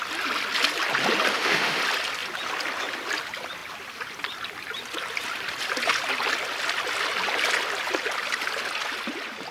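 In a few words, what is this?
water waves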